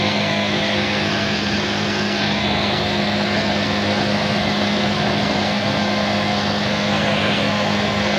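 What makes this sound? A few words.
wood chipper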